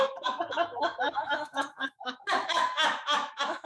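Several people laughing together over a video call, overlapping bursts of laughter from many voices, in a laughter-yoga group laughing exercise. The laughter dips briefly about halfway through, then picks up louder again.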